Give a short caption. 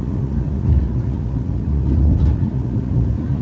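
Road and engine noise inside a moving car's cabin: a steady low rumble.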